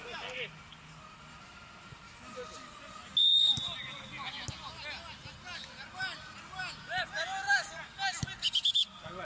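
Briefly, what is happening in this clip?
Football players shouting to each other across the pitch, with the thuds of the ball being kicked. Short high whistle blasts cut through.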